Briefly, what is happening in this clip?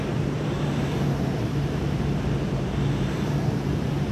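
Concept2 air rowing machine's flywheel fan whirring steadily as it is rowed.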